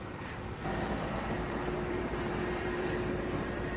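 A steady machine hum with a constant low tone, coming in about a second in and holding level.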